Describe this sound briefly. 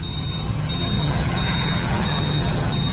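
Small pickup truck's engine running as it manoeuvres out.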